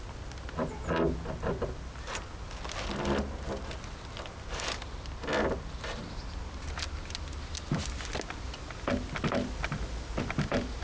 Srem, Andrew's house - wood pile
a pile of different wooden planks, boards, rungs, metal rods
12 August 2012, ~10:00